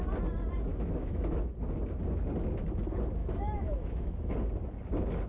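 Log flume boat riding along its water trough: a loud, steady rumble of wind buffeting the chest-mounted camera's microphone over rushing water. A brief voice comes through about three and a half seconds in.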